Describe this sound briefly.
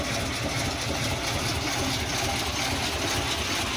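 Dennis RS130 fire engine's engine idling steadily.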